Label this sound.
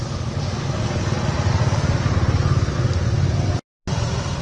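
engine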